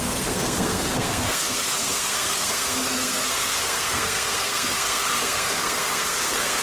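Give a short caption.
Pennsylvania Railroad B4 0-6-0 steam locomotive 643 running with a train: a steady, loud hiss of steam and exhaust.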